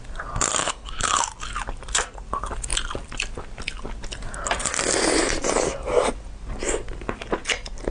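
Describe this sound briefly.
Close, crisp crunching and cracking as the legs and shell of a cooked hairy crab are bitten, with chewing between bites. The sharp cracks come irregularly, many times over.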